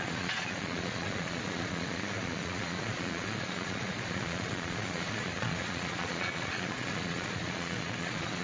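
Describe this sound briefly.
Steady din of jute mill processing machines running.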